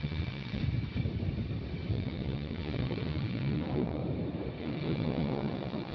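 Wind rushing and buffeting over a phone's microphone held at the open window of a moving car, over the car's steady road noise; a loud, rough rumble that rises and falls without letting up.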